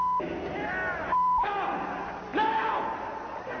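Two short censor bleeps, each a steady tone of about 1 kHz that blanks out everything else, one at the very start and one about one and a half seconds in, covering words in a man's shouted speech.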